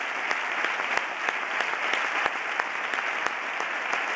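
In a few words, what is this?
applause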